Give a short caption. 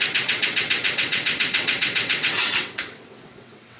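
Toilet tissue roll rewinding machine running.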